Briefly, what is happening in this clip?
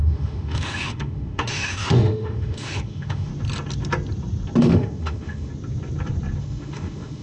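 Hand ratchet clicking in short runs as a spark plug socket unscrews a spark plug from a small engine.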